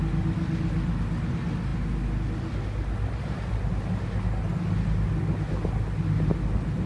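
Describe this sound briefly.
Tender boat's engine running at a steady low drone as the boat motors along, with a hiss of wind and water over it.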